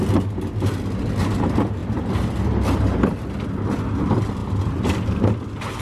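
Plastic-and-metal shopping cart with a child seat rolling along a concrete sidewalk: a steady rumble of the wheels with frequent rattling clicks.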